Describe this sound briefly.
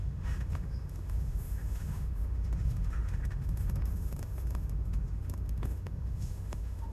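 Car moving slowly, heard inside the cabin: a steady low rumble with scattered light clicks and rattles.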